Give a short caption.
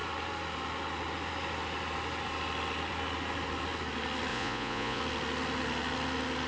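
John Deere tractor's diesel engine running steadily under load while pulling a disc harrow through soil.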